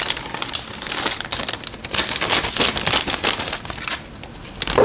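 Clear plastic bags of model-kit sprues crinkling and rustling as they are handled. There is a brief lull about four seconds in, then a louder rustle near the end.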